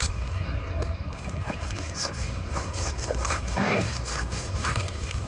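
Fillet knife scraping and sliding along a plastic cutting board as a yellow perch fillet is skinned, with soft ticks and one louder scrape about four seconds in. A faint low rumble sits underneath.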